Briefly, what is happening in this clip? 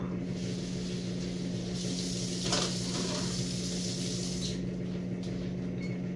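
Kitchen sounds over a steady low appliance hum.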